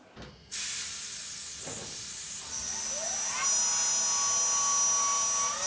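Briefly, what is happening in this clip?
A few sharp clicks from handling at the spindle head.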